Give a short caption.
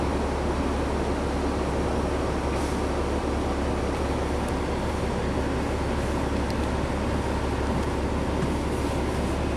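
Cabin noise inside a 2011 New Flyer D60LFR articulated bus on the move: its Cummins ISL inline-six diesel and Allison B500R automatic transmission running, mixed with road and body noise, steady at a constant level.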